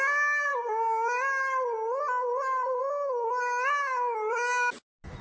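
Husky howling: one long howl that rises in pitch at the start, then wavers up and down for about five seconds before cutting off suddenly.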